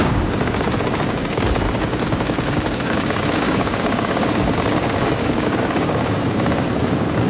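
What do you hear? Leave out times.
Battle sound: a steady low rumble.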